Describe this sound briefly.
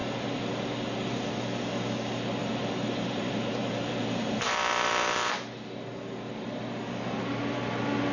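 TIG welding arc on 7075 aluminum plate: after a steady hiss.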